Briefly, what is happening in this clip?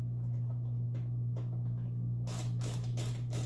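Hand screwdriver clicking in short bursts as screws are driven into a Onewheel Pint's rails to hold a skid plate, over a steady low hum.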